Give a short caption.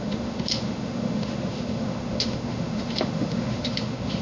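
Plastic Lego bricks and Technic parts clicking and rattling as a home-built Lego revolver is handled and loaded with a Technic axle.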